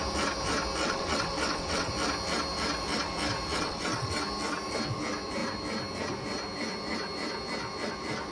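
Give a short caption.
Electric honey extractor running: a steady motor hum with an even pulsing from the spinning drum, and a couple of short knocks.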